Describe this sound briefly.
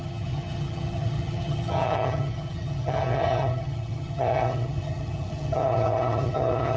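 Norfolk Southern diesel freight locomotives passing close by with a steady low rumble.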